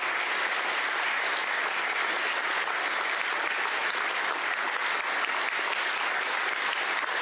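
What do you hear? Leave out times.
Large audience clapping steadily in sustained applause.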